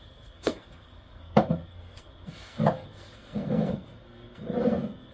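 Tableware being handled on a wooden tabletop: three sharp knocks and clatter, then two softer, duller knocks, as a baking dish and serving utensils are set down and moved.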